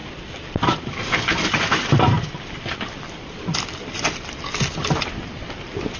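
Scattered knocks, scrapes and rustles of firewood and ash being handled at the mouth of a stone oven, with one sharp knock about half a second in and lighter ticks later on.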